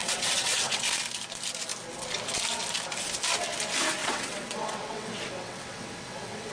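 A 2011 Topps football jumbo card pack being torn open, its wrapper crinkling, then the cards rustling as they are handled. The crackling is busiest in the first half and dies away after about five seconds.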